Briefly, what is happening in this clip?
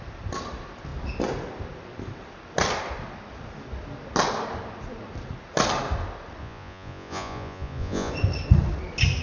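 Badminton rally in a sports hall.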